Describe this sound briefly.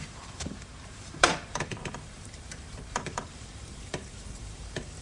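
A few sharp, irregular clicks and knocks from a door handle being tried.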